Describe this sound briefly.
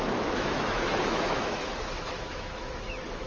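Ocean surf: waves rushing in and drawing back.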